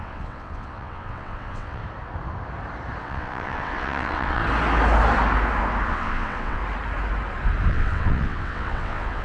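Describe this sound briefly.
Road traffic on a multi-lane street with an emergency vehicle's siren.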